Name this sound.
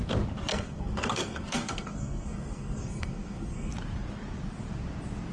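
engine lid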